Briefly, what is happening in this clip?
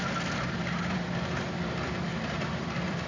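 KAI CC 203 diesel-electric locomotive's engine running under power as it pulls the train away, growing louder.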